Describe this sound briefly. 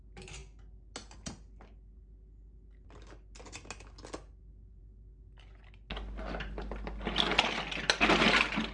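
Metal tongs clinking against a stainless steel pot and shellfish, a series of separate light clinks.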